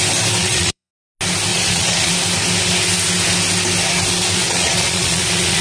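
Chopped bottle gourd, potato and tomato frying in hot oil in a kadhai: a steady sizzle as they are stirred with a metal spoon, with a few light scrapes of the spoon on the pan. The sound cuts briefly to silence about half a second in and again near the end.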